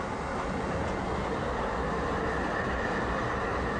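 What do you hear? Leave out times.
Düwag Type L tram, a motor car with trailer, rolling past at close range.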